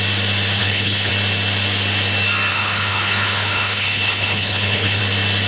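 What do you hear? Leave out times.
A drill press bores into wood with a dust-extraction vacuum running.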